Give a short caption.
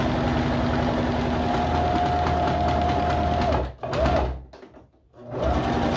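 Janome electric sewing machine stitching a seam in fabric.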